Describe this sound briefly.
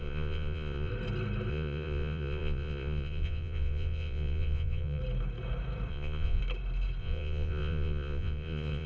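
Trailmaster 150 go-kart's small single-cylinder four-stroke engine running hard over rough dirt, its pitch rising and falling as the throttle is worked, over a heavy steady rumble.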